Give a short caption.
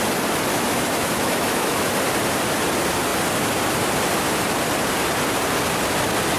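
The Partnach river in spate after a rainstorm, a steady loud rush of whitewater churning through the narrow rock gorge.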